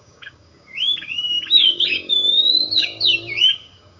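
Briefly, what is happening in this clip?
Caged stripe-throated bulbul calling.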